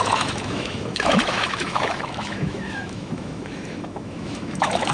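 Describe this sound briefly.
A hooked bass being reeled in to a boat: scattered splashes and fine reel ticking over lapping water.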